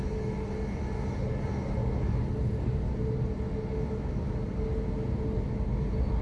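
Electric passenger train running at speed, heard from inside the carriage: a steady rumble of wheels on rails with a steady low hum over it.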